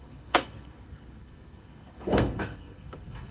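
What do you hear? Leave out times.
A few separate sharp knocks and clatters of hard objects being handled.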